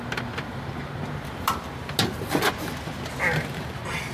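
Several short, sharp knocks and clicks of hands and parts being handled in an open engine compartment, the loudest about two seconds in, over a steady low background hum.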